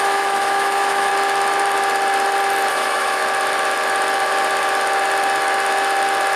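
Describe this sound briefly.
Vintage film projector running: a steady motor whine that holds one pitch, over a hiss.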